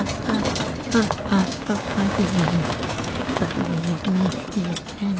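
A man's low voice humming a tune in short, separate notes, about two or three a second, with faint clicks underneath.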